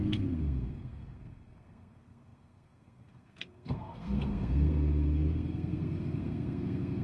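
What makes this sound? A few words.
car engine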